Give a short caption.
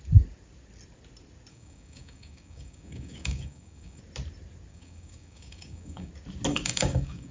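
Small metal clicks and rattles from the mainspring drum and draw band of a Smith Corona Silent typewriter being handled by hand. They are irregular.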